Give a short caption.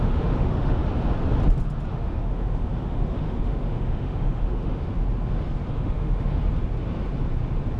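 Road noise inside a van's cabin driving at highway speed: a steady low rumble of engine and tyres.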